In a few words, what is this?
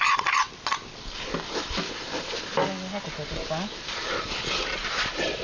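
stirring pan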